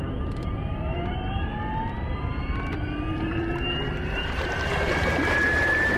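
Electric outboard motor on a dinghy speeding up: a whine that rises steadily in pitch and grows louder, with a rush of noise building toward the end.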